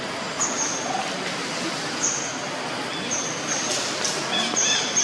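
Short high-pitched chirps, about one a second, over a steady outdoor hiss. From about four and a half seconds in, a lower, busier chirring joins them.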